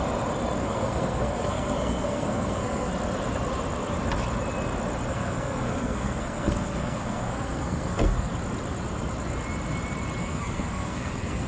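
Steady distant rumble of a taxiing Boeing 767-300F freighter's jet engines, with a faint high whine that slides in pitch. Two short sharp knocks cut through it, one right at the start and one about eight and a half seconds in.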